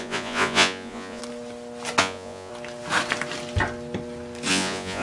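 Treadmill motor driving a 4x6 horizontal band saw through a belt and pulley, running at a steady speed with a steady hum. Scattered knocks and rattles sound over it.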